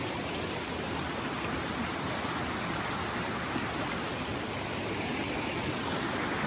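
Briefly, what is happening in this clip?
Small rocky stream rushing and splashing over stones, a steady rush of water.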